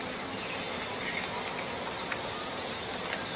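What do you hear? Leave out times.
Tropical rainforest insect chorus: a dense, steady, high pulsing trill over a background hiss.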